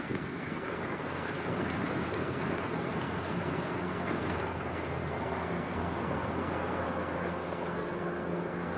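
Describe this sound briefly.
Kubota DC-105X combine harvester running while it cuts and threshes rice: a steady diesel engine and machinery drone.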